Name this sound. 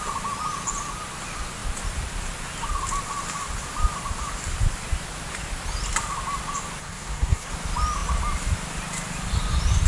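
bird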